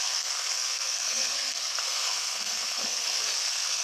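Chopped radish leaves and grated white radish sizzling steadily in hot oil in a non-stick frying pan while a spatula stirs them, with a few soft taps of the spatula against the pan.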